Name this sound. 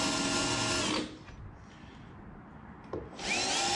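drill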